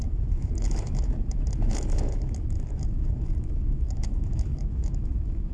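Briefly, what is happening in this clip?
Road noise inside a moving car: a steady low rumble of tyres running on a snow-packed street.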